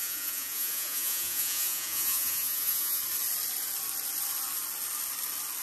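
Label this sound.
frying food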